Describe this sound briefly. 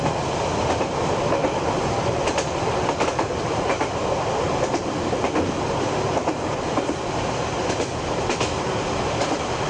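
Amagi Railway diesel railcar running along the line, heard from inside the car: a steady rumble of wheels on rail with occasional faint rail-joint clicks.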